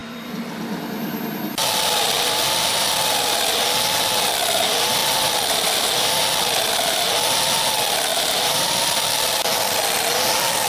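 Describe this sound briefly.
Electric power-tool motor driving a small homemade wood lathe, running steadily with a whine that wavers up and down in pitch over a high hiss as a glued wood block spins.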